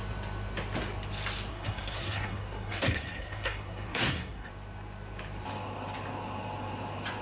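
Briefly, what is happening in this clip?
Steady low electrical hum of a metro train car, with a few sharp knocks and clunks.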